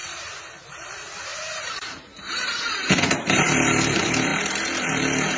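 Cordless drill driving into a wooden subfloor, its motor whining in spurts that rise and fall in pitch as the trigger is worked, much louder from about two and a half seconds in.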